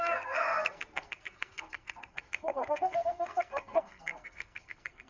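Aseel rooster calling: a call of about a second at the start and another around two and a half seconds in, over a run of quick, sharp ticks.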